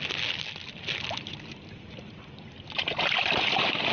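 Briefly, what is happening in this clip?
A crowd of catfish thrashing and splashing at the water surface: continuous churning, slapping water that swells and fades.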